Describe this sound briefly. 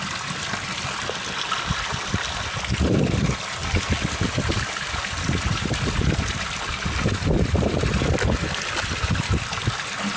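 Steady trickling of pond water, with koi slurping and splashing at the surface as they take food from a hand.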